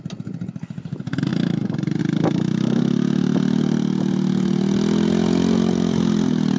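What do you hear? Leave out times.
2006 Yamaha Rhino 450 UTV's single-cylinder four-stroke engine, fitted with an aftermarket DG slip-on muffler, revving hard under load as the vehicle is driven on sand. The pitch rises and falls over and over with the throttle.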